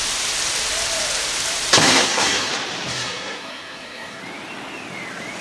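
A close thunder clap: a sudden loud crack about one and a half seconds in, at the same instant as the lightning flash, dying away over about a second. Before it there is a steady hiss of rain, which grows quieter after the crack.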